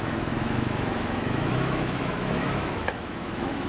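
Steady street traffic noise with a low hum, and a single sharp knock of a kitchen knife on a wooden cutting board about three seconds in.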